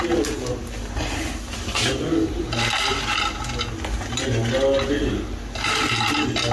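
Light clinks and handling noises of a plate and glass baking dish as fries are laid onto the food, with a few sharper clicks and faint voices in the background.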